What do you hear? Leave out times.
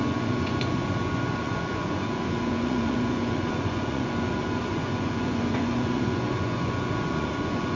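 Monarch metal lathe running, a steady mechanical hum with a few steady whining tones.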